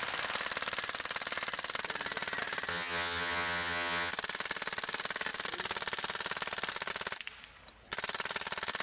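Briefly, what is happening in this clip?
Full-automatic machine-gun fire: bursts of rapid shots.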